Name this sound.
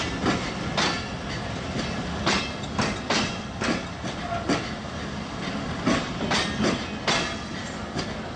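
train wheels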